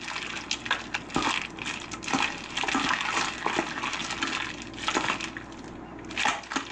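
Chicken thigh pieces kneaded by plastic-gloved hands in a marinade in a stainless steel bowl: an irregular run of wet squishes and sharp clicks.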